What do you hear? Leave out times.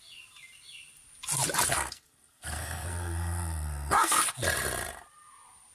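German Shepherd-type guard dog snarling from inside its cage.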